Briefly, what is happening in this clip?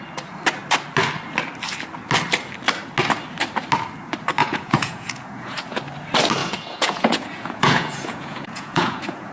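A basketball bouncing on asphalt in repeated dribbles.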